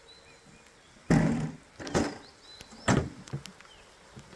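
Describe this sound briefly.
A handful of separate knocks and thumps as camping gear is handled and set down at a truck camper.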